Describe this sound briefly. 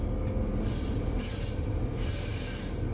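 Eurosprinter class 120 electric locomotive running with a heavy freight train, heard from inside its cab: a steady rumble with a faint, slowly falling whine and a few clicks.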